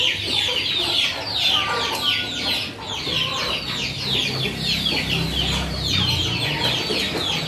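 Young chickens peeping continuously, a steady stream of short, high, falling peeps several a second. A low rumble sits underneath in the second half.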